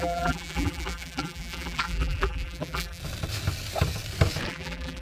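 Food sizzling in a frying pan, with scattered small clicks of stirring.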